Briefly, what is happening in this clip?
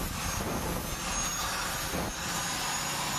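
Toyota Vios engine running through an aftermarket exhaust with a re-elbow pipe and HKS muffler.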